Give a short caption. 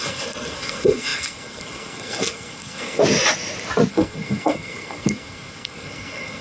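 A dozen or so short, irregular soft knocks and clicks in a quiet room.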